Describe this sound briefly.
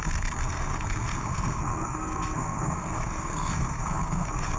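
Steady wind rush and road rumble on a handlebar-mounted camera as a mountain bike rides over wet road.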